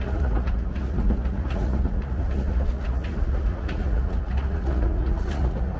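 Steady rumble of a moving narrow-gauge steam railway carriage heard from inside, with sharp clicks from the running gear now and then.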